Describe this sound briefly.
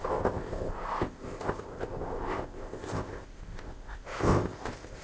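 Packaging being handled: irregular rustling, crinkling and tearing.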